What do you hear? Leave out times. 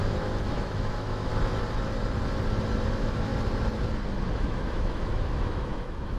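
Motorcycle engine running steadily at cruising speed, mixed with constant wind rush and tyre noise on a wet road.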